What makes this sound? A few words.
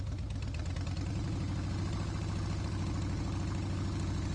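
motorcycle engine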